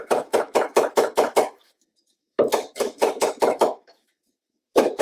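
Cleaver blade chopping fresh herbs on a wooden cutting board: rapid knocks of the blade on the board, about seven a second, in three runs broken by two short pauses.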